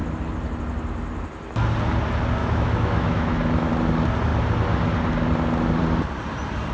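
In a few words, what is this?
traffic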